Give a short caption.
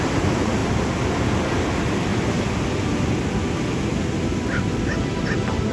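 Big surf breaking on a beach: a steady, dense noise of crashing whitewater.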